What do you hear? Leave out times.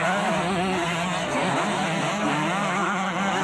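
Several two-stroke motocross bikes racing past, their engines revving up and down over one another throughout.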